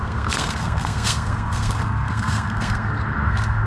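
Footsteps walking, short soft steps about two a second, over a steady low hum.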